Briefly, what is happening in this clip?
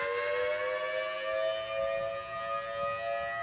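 Federal Signal Thunderbolt 1000T outdoor warning siren sounding its monthly test in a wail.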